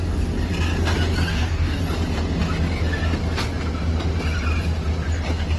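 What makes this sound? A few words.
freight train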